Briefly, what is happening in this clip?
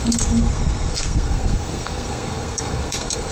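Scattered sharp clicks and light metallic clinks of small engine-bay parts being handled, about seven in all.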